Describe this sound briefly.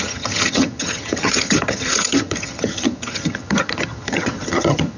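Slime being stretched and pressed by hand, giving a rapid run of sharp, sticky crackles and pops.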